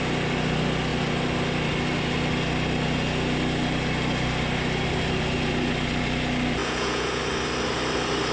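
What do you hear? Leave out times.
Woodland Mills HM122 portable bandsaw mill's gasoline engine running steadily.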